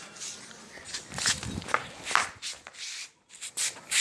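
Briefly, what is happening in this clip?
A one-month-old German Shepherd puppy giving a few short high yips and whimpers, among repeated sharp scuffing and rustling noises.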